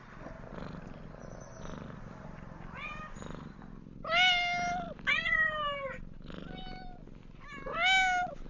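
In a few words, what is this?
cat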